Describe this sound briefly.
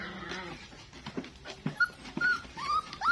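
Several young puppies whimpering and yelping: many short, high cries overlapping one another.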